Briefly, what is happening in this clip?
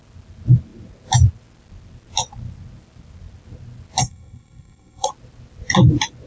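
Computer mouse clicking: about eight faint, separate clicks, some in quick pairs.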